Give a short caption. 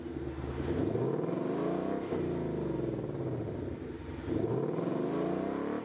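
2020 Ford Mustang GT's 5.0-litre V8 with the factory active exhaust in Sport mode, free-revving at a standstill. There are repeated quick blips that rise and fall.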